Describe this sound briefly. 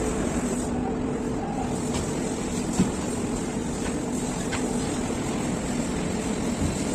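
Cement-bag belt conveyor and loading-plant machinery running with a steady hum.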